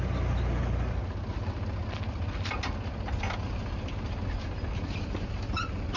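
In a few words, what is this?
tractor engine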